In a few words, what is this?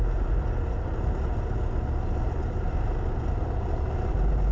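diesel engine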